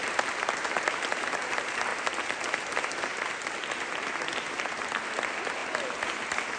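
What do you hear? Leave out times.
Audience applauding.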